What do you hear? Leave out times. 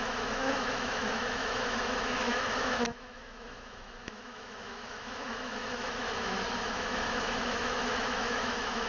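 Honey bees buzzing in a steady, dense hum at the hive entrance.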